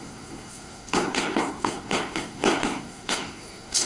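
Chalk writing on a chalkboard: a quick series of about ten sharp taps and short strokes, starting about a second in and stopping shortly before the end.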